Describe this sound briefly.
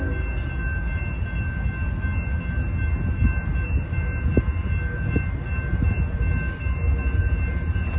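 Railroad crossing bell ringing steadily while the crossing gates are down, over a low rumble.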